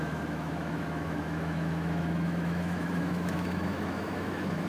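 Engine and road noise of a moving road vehicle heard from inside the cabin: a steady low drone whose pitch creeps slightly upward, then breaks off about three and a half seconds in and resumes.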